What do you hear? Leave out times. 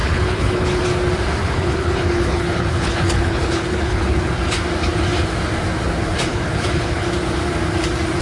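Osaka Monorail 2000 series train with Hitachi IGBT inverter running, heard on board: a steady motor whine over a low running rumble.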